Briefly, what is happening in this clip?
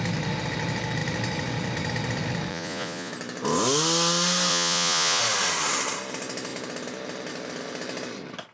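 Poulan 2550 Woodmaster two-stroke chainsaw engine running.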